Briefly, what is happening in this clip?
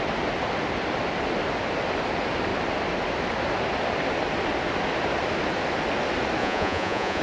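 Fast, muddy river rapids rushing over rocks: a steady, loud wash of water noise.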